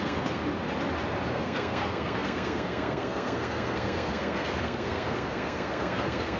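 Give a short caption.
A long freight train of tank wagons rolling past at speed: a steady loud noise of steel wheels on rail, with the clickety-clack of wheelsets over rail joints and gaps.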